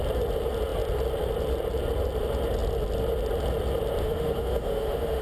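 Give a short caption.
Road bike riding fast beside car traffic: a steady rush of wind and road noise on the bike-mounted camera's microphone.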